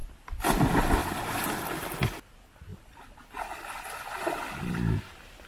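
Horse heaving itself up out of shallow river water with a rider on its back: a long burst of splashing and churning water, then a second surge of sloshing that ends in a low, falling groan.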